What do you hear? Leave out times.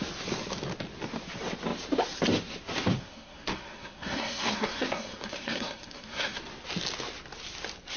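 Cardboard packaging and a plastic bag being handled while a monitor is unpacked: irregular rustling, crinkling and scraping, with a few sharp knocks.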